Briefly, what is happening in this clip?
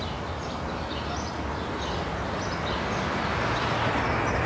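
Street ambience.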